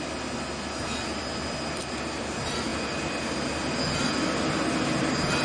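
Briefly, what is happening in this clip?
Okuma CNC lathe running.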